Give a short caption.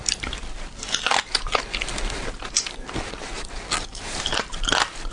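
Crunching and chewing of seasoned chicken bones, the gristly cartilage on them bitten through in many sharp, irregular crunches.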